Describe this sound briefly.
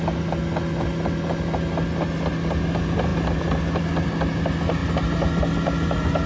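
Cat AP655F tracked asphalt paver's diesel engine running at a steady pitch.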